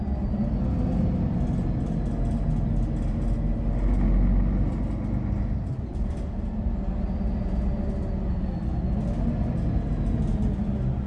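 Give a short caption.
Mercedes-Benz Citaro G articulated bus with a Voith automatic gearbox, heard from inside the passenger cabin while driving: a steady diesel engine and drivetrain drone under road noise, the engine note shifting in pitch now and then.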